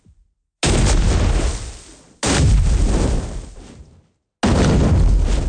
Fire Magic Impact
ignite, rpg, flame, wizard, burning, impact, fire, magic, gameaudio, mage